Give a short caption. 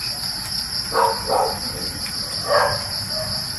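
Crickets chirping in a steady high trill, over scattered clicks and light knocks of small gun-receiver parts being handled and fitted by hand.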